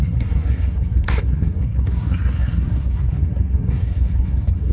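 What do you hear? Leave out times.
Steady low drone in a semi truck's cab, which the driver puts down to his power inverter running to power the electric frying pan.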